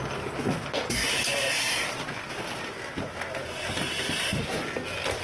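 Firefighters breathing through Scott SCBA masks: two hissing breaths from the air-pack regulators, about three seconds apart, with footsteps and a few knocks, the loudest a thump about half a second in.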